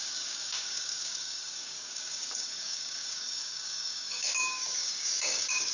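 Oil and melting butter sizzling steadily in a hot stainless steel frying pan as it heats for an omelette. In the last couple of seconds a few sharp clinks of cutlery on crockery join in.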